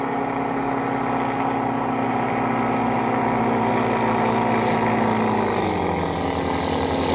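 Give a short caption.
Searey amphibious light aircraft's engine and pusher propeller running steadily as the plane skims across the water on its hull, growing louder as it approaches.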